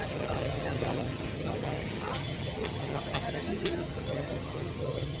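Busy street background: a vehicle engine running steadily under voices chattering nearby, with a few sharp clicks about halfway through.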